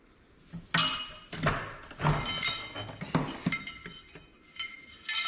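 Metal parts clinking and knocking against a steel Dana 44 axle shaft clamped in a bench vise as the old axle seal and the cracked bearing pieces are worked off it: about half a dozen sharp strikes, each with a short ringing tone.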